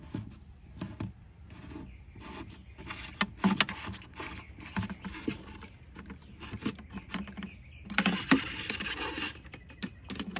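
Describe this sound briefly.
Scattered clicks, taps and rubbing from a thermometer probe and its thin wire being fed through a drilled hole in a plastic cooler wall and pulled through inside.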